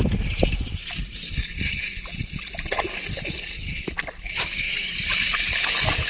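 Water sloshing and gurgling, with a low rumble and scattered short clicks and knocks throughout.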